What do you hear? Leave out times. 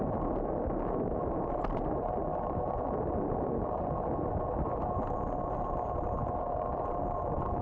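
Steady wind and road noise on the microphone of a bicycle-mounted camera while riding on pavement.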